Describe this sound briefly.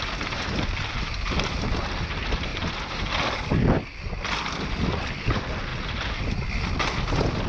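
Mountain bike riding down a dirt enduro trail: wind rushing over the microphone and tyres rolling on the ground.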